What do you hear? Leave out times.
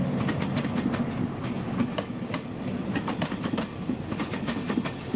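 A passenger train's coaches rolling past close by, a steady rumble with continual clickety-clack of wheels over rail joints and switches.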